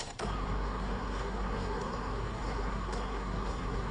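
Film projector running: a steady mechanical whir over a low hum, with a few clicks as it starts and faint ticks throughout.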